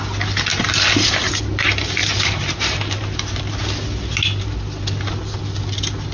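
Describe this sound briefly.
Satin ribbon being pulled and tied into a bow on a kraft paper bag: faint, scattered swishes and paper crinkles.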